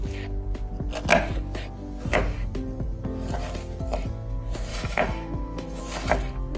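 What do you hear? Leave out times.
Kitchen knife chopping an onion on a cutting board: sharp knocks of the blade hitting the board at irregular intervals, with softer crunching cuts through the onion between them.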